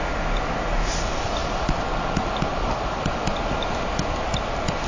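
Light, irregular clicks of a stylus tapping on a tablet screen while handwriting numbers, about eight of them in the second half, over a steady background hiss.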